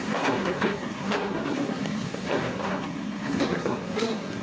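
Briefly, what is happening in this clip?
Long-reach hydraulic excavator's diesel engine running steadily under work, with frequent irregular sharp clicks and knocks over it.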